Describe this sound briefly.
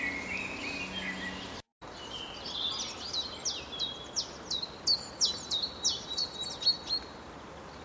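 A looped birdsong recording.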